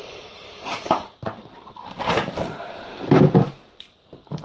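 Handling noises as items are moved and picked up off-camera: several knocks and rustles, the loudest a little over three seconds in.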